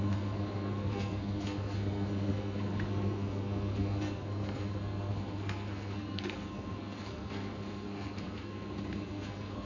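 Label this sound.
kitchen sounds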